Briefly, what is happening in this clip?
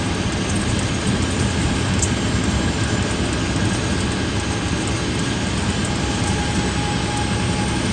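Mercedes-Benz Citaro bus's OM 936 six-cylinder turbo diesel idling steadily at a standstill, with a steady high whine running alongside the engine note.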